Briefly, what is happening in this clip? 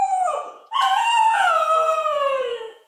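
English cocker spaniel howling: three long howls, each falling in pitch as it ends. It is the howling of a dog with separation anxiety.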